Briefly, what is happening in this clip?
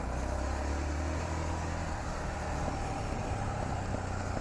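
Yamaha XT660's single-cylinder engine running under a rider, its speed stepping up and down through the gears.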